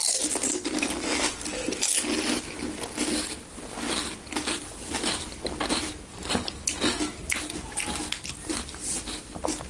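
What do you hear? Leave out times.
Pani puri being eaten: crisp puri shells cracking and crunching, with dishes and cutlery clinking, as a dense run of small clicks and crackles.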